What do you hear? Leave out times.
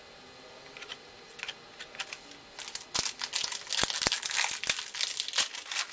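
Trading card packs being opened by hand: the wrapper crinkling and tearing and the cards rustling.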